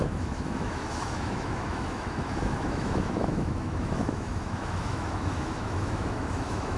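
GE diesel locomotives (a C44-9W leading Evolution Series units) running under power as they pull a double-stack intermodal train past, a steady low rumble.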